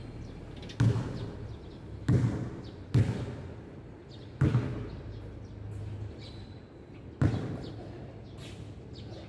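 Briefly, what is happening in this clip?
Basketball bouncing on a hard court under a metal roof.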